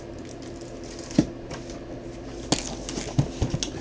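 Light knocks and clicks of cardboard boxes being handled and set down: one sharp tap about one and a half seconds in, then a cluster of small knocks near the end, over a steady low hum.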